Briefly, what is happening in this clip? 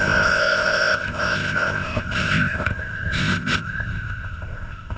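Demolition derby Honda Civic's engine running and revving up and down inside the stripped cabin.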